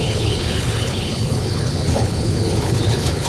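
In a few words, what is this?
ambience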